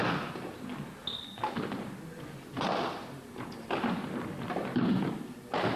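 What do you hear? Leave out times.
Badminton rally.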